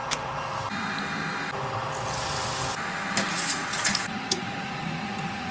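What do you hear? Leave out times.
Sizzling in a hot frying pan, heard in a few short cut-together stretches with sharp clicks among them.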